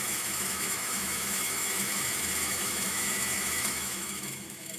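Countertop blender motor running at speed, chopping a jar full of celery stalks with a little water for juice. The sound is steady and begins to die down about three and a half seconds in.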